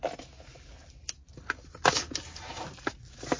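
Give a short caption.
A bunch of keys jangling and scraping, with a series of sharp clicks and short rustles of cardboard packaging as an action-camera box is worked open.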